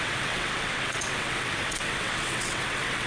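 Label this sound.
computer mouse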